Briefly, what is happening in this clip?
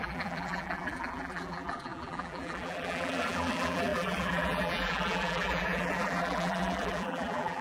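BMW F31 335i's turbocharged straight-six running at low speed under a fast, even clacking that keeps pace with the wheels as the car is nursed along on a snapped rear half shaft with its welded differential.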